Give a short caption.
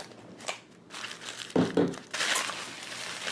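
A few clicks of handled plastic.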